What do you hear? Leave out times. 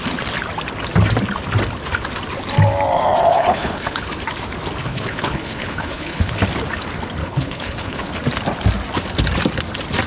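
Water splashing and trickling around a small fishing boat.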